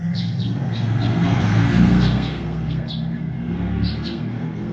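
Small birds chirping, short high notes repeating every second or so, over the low hum of a passing vehicle's engine that swells to its loudest about one and a half seconds in and then fades.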